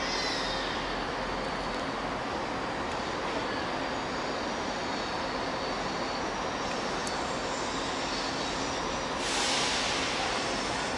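TransPennine Express Class 68 diesel locomotive running slowly into the platform, its engine giving a steady rumble and hum. A hiss comes in near the end and grows louder.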